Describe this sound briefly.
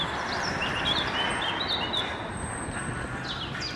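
Tram passing close by on its rails, a steady noisy rumble of wheels and running gear, with small birds chirping over it.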